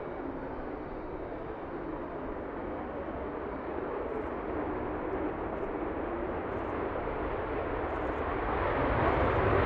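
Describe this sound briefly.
F-35A Lightning II's Pratt & Whitney F135 afterburning turbofan at full power on takeoff, a steady jet rush that grows louder as the jet accelerates and lifts off.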